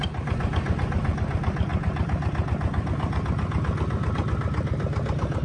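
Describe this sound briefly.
Kubota RT155 single-cylinder diesel engine of a walking tractor with rotary tiller, running steadily with a fast, even chug.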